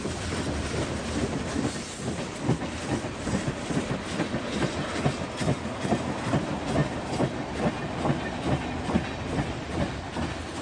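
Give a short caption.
A freight train of covered hopper cars rolling past at close range, making a steady noise of steel wheels on rail.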